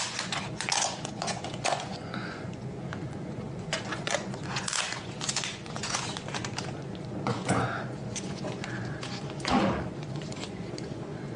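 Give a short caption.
Raw spiny lobster tail shell cracking and crackling as it is twisted and pried apart by hand.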